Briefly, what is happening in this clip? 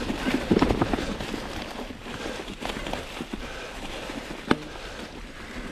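Mountain bike rolling along a trail thick with dry fallen leaves: its Maxxis Forekaster tyres crunch and rustle through the leaf litter in surges, with a few sharp clicks and knocks from the bike over bumps.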